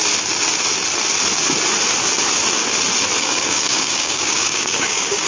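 Several hand-held sparklers burning at once, giving a steady crackling hiss of showering sparks.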